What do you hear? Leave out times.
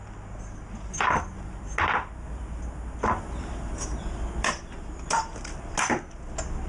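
Machete blade chopping into a coconut's fibrous husk.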